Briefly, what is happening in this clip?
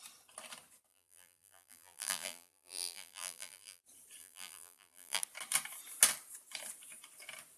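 Plastic play-kitchen toys being handled by small hands: irregular clicks, taps and clatter of hard plastic pieces, coming in bursts with short pauses between them.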